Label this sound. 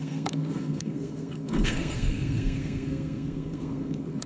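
trolling motor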